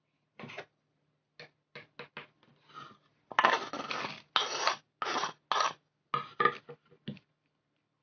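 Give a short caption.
Kitchen knife knocking on a bamboo cutting board as knack sausages are sliced, with scraping and clatter while the slices are cleared off the board.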